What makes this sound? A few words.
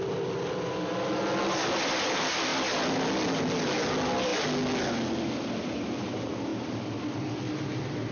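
race car engine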